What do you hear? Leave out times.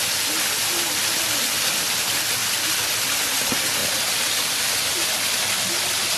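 Small ornamental cascading waterfall over stone ledges, water splashing steadily into a pond in an even rush.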